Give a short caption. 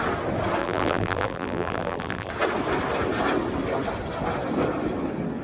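Aircraft flying overhead.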